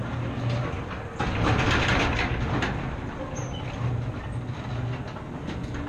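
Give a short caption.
A motorcycle engine idling with a steady low pulsing hum.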